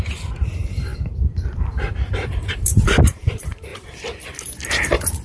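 Siberian husky panting, with a short, loud thump about three seconds in.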